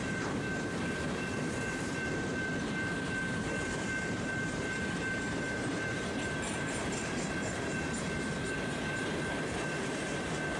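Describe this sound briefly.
Freight train rolling past at close range: a steady rumble and clatter of steel wheels on the rails as the freight cars go by, with a steady high-pitched tone ringing above it.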